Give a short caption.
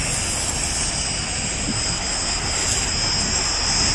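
Cicadas buzzing steadily in a high, even drone over a low rumble of wind on the microphone.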